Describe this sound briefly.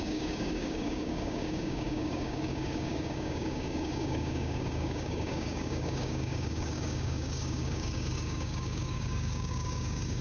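Empty coal hopper cars rolling steadily past a grade crossing, with continuous steel-wheel and rail noise.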